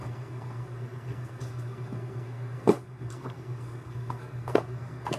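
Wooden kitchen cabinet door being opened and shut: one sharp knock about two and a half seconds in and two lighter knocks near the end, over a steady low hum.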